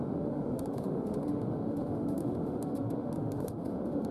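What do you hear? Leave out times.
Crinkling and crackling of a chocolate bar's wrapper being pulled and worked open by hand, many small sharp crackles scattered through, over a steady background noise.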